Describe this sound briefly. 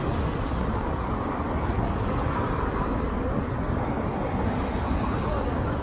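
Road traffic: cars driving past on a city street, a steady rush of engine and tyre noise.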